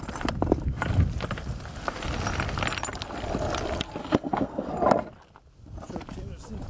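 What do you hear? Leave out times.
Loose stone and marble fragments clattering and knocking as people step over demolition rubble and handle broken marble plaques.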